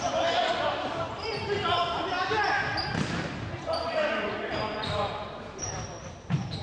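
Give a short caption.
Voices talking and calling out across an echoing sports hall, with sharp knocks of a futsal ball being kicked and bouncing on the wooden floor.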